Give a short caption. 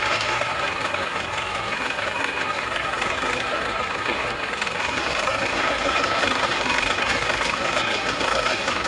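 Heavy engines idling steadily: the mud truck's big-block Ford 460 V8 and the log skidder's engine.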